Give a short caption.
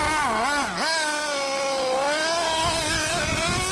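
Nitro RC buggy engine revving in a high pitch, its note rising and falling again and again with the throttle as the buggy climbs a steep dirt slope.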